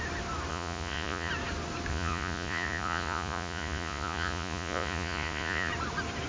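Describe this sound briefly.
A flock of geese calling faintly in the distance, a continuous chatter of short overlapping honks, over a faint steady hum.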